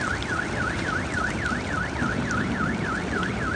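Car alarm sounding a fast rising-and-falling warble, about four sweeps a second.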